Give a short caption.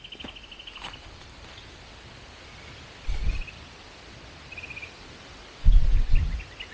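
Wild birds chirping in short calls.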